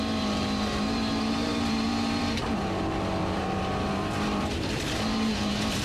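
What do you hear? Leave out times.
Ford Escort RS 2000 rally car's engine at full throttle, heard from inside the cabin, its revs climbing and dropping again and again through gear changes and corners. A constant rumble of tyres on gravel runs underneath.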